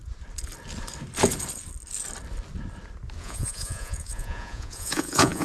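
Steel pliers and a lure's treble hooks clinking and rattling as the hook is worked out of a pike's mouth, with two louder jangles about a second in and about four and a half seconds in.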